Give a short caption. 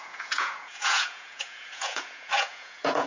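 Typing on a computer keyboard.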